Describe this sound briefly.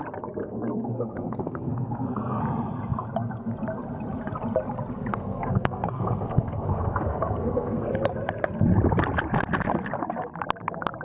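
Scuba diver breathing on an open-circuit regulator underwater.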